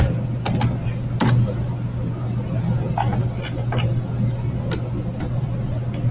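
Scattered sharp clicks of a computer mouse and keyboard as a dimension value is typed in and the view is zoomed, over a faint steady low hum.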